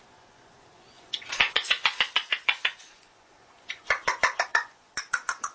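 Cockatoo making rapid runs of short clicking, chattering sounds in three bursts: a longer one about a second in, then two shorter ones near the end.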